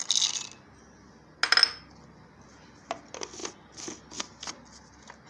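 Clinks and taps of bowls and a grinder jar being handled, with a few short rustling bursts. There is no grinder motor running.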